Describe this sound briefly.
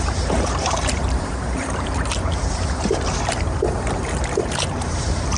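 Kayak being paddled: water swishing and dripping off the paddle over a steady low rumble.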